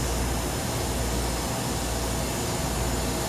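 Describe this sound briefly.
Prima Platino 2040 CO2 laser cutter cutting sheet steel: a steady loud hiss of machine and cutting noise, with a low pulsing throb for the first part.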